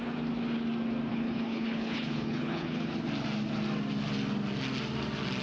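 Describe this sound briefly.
Avro Lancaster's four Rolls-Royce Merlin V12 engines and a Douglas Dakota's two radial engines flying past together in formation: a loud, steady propeller drone whose pitch falls slowly as they pass.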